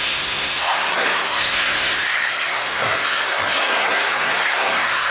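Several 2WD radio-controlled racing trucks running together, their motors whining up and down in pitch as they accelerate and brake. A strong hiss comes twice in the first two seconds.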